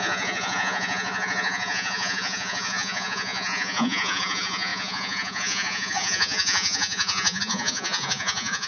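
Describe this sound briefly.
Stationary flywheel engine running steadily, belt-driving the tubewell's pump, which is delivering water from its outlet pipe: the pump is primed and working.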